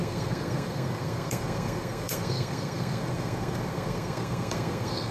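Small, sharp metallic clicks of tweezers working the mechanism of a Synchro-Compur leaf shutter, two clear ones about one and two seconds in and fainter ticks later, over a steady low hum.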